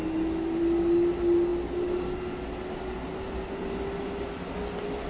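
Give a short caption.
Keikyu electric train running under power.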